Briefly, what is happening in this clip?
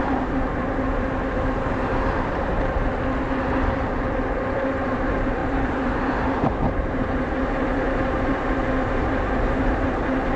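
Nakto F6 electric fat bike cruising at about 20 mph: a steady hum from its hub motor and fat tyres on asphalt, over low wind rumble on the microphone.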